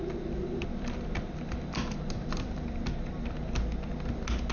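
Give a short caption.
Computer keyboard typing: irregular keystroke clicks, a few sharper than the rest, spread in short runs with brief gaps.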